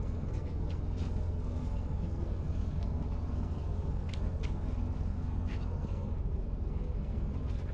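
Fishing boat's engine running steadily with a low hum, and a few light ticks over it.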